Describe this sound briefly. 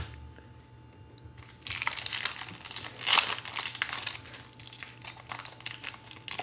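A couple of soft taps.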